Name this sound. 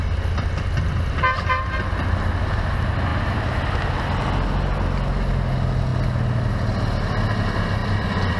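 speeder horn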